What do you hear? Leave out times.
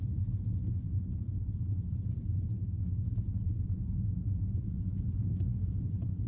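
Steady low rumble of a car driving on a wet road, the engine and tyre noise heard from inside the cabin.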